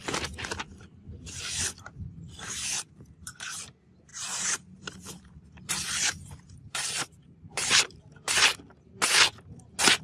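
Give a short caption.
A sharp sword blade, forged from bearing steel, slicing through sheets of printer paper over and over.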